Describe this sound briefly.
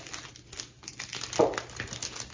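Crinkling of the clear plastic cover film on a diamond painting canvas as hands handle and smooth it.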